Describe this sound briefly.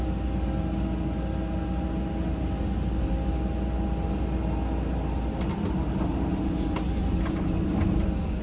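Caterpillar 313 hydraulic excavator running steadily under work, its diesel engine and hydraulics giving a constant hum, heard from inside the cab.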